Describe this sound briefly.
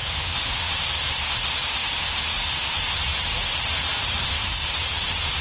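Spirit box app (GhostTube) putting out a steady wash of static hiss over a low rumble.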